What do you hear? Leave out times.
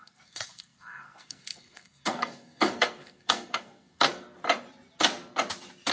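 Irregular metallic clanks and knocks from hand tools and steel brake parts being worked at a tractor's rear brake housing during a brake lining change, some ringing briefly.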